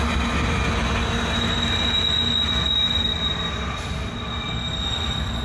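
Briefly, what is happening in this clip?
Double-stack intermodal freight train rolling past at close range, its steel wheels giving off a steady high-pitched squeal over the rumble of the cars.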